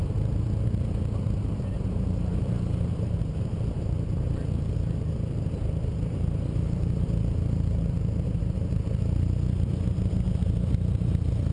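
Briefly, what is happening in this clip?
Car driving at a steady speed, heard from a camera mounted on its hood: a continuous low engine drone mixed with road and wind rumble.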